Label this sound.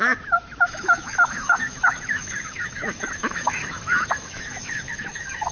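turkey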